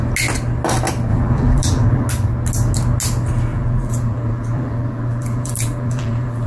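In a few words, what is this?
thread spool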